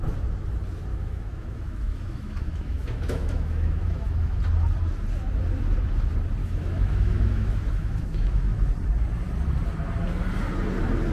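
City street ambience: the low rumble of passing road traffic, growing louder from about three and a half seconds in.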